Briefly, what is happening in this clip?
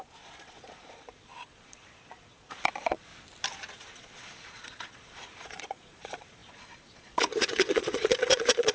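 Pieces of chopped vegetable dropped into a steel canteen mug, with scattered light clinks and knocks of metal and wood.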